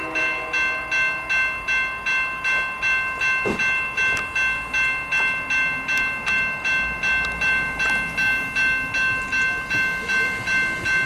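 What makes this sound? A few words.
crossing bell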